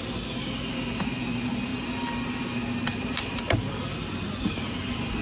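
Honeybee colony humming steadily from the opened hive, with two sharp clicks close together about two-thirds of the way through as the metal hive tool works at the wooden frames.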